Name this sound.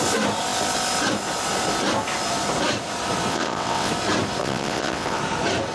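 train cars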